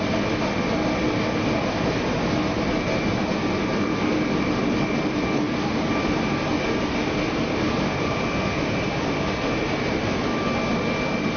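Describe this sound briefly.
KBA offset printing press running: a steady, loud mechanical noise with a constant high whine over it and a fainter tone that drops in and out.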